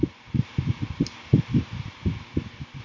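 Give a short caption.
Keystrokes and taps on a laptop keyboard and trackpad, heard as irregular dull thumps with a few light clicks between them.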